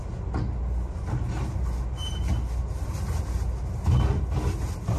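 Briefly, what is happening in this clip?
Paint roller on an extension pole rolling latex paint onto a closet wall, a steady low sound with a few sharp clicks from the pole and roller.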